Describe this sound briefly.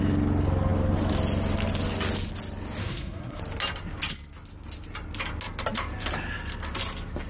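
Steel tow chains rattling and clinking, with many sharp knocks of links as they are handled and hooked to chain down a disabled dump truck.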